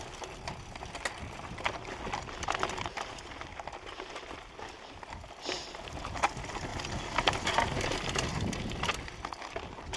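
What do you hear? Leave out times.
Mountain bike rattling and clattering over a rough, stony dirt trail: tyres crunching on loose gravel and the bike and camera jolting with many small knocks.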